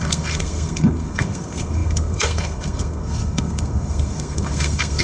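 Scattered clicks and light clinks of small objects being handled, over a steady low hum.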